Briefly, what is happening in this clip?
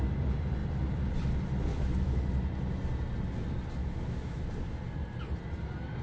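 MAN NL323 Lions City Euro 6 city bus's diesel engine running as the bus drives.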